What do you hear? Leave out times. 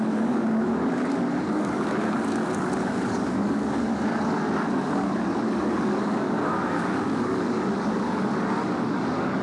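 A pack of BriSCA F1 stock cars racing, their big V8 engines running loud and continuous. Several engines overlap, repeatedly rising in pitch as the cars accelerate out of the bends.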